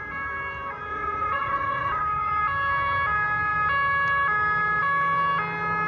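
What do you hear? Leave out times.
Two-tone siren of an emergency vehicle speeding past with blue lights.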